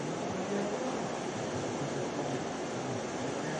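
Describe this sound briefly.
Steady rushing of whitewater pouring through an artificial slalom channel, an even noise with no breaks.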